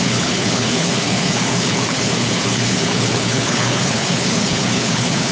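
Steady, even background hiss with no distinct sounds: room tone or recording noise.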